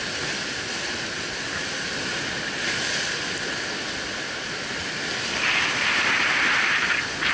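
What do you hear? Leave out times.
Surf breaking and foaming over shoreline rocks: a steady hiss of rushing white water.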